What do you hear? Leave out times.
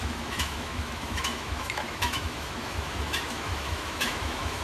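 Irregular light clicks and taps of small plastic toy cookware (pots, lid, whisk and utensils) being handled and knocked together, over a steady low rumble.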